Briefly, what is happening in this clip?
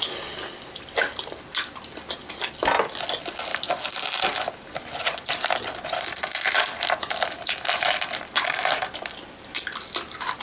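Close-up eating sounds from a person eating fish by hand: chewing and mouth sounds, with irregular clicks and clinks as fingers and food touch the glass bowls.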